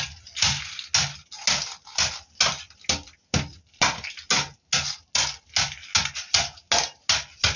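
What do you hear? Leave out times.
Long-handled hoe chopping and scraping through broken brick and mortar rubble on a concrete floor.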